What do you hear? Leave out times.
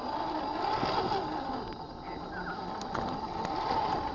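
A 1/10-scale RC rock crawler's electric motor and geared drivetrain whine steadily as it crawls over loose rock, with small stones clicking and crunching under the tyres.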